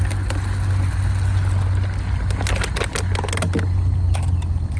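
Steady low rumble under a few sharp clicks. Just past halfway comes a quick run of clicks and rattles as hands handle a utensil and food packets beside a steel cooking pot.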